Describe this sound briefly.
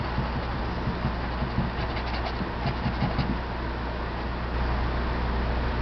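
Small paintbrush scratching and dabbing paint onto a canvas in faint, irregular strokes, over a steady low hum.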